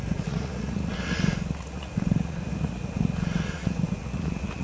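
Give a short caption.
Mother cat purring steadily while nursing her newborn kittens.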